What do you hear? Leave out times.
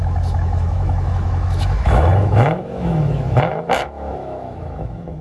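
Exhaust of a 2015 Dodge Challenger Scat Pack's 6.4-litre Hemi V8, running through Vibrant glass-pack mufflers on a factory X-pipe with the rear mufflers removed.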